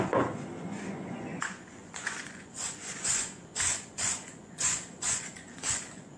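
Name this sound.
spray can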